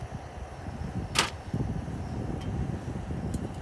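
Low, uneven rumble of wind on the microphone, with one sharp click of metal cookware being handled about one and a half seconds in and a couple of faint ticks after it.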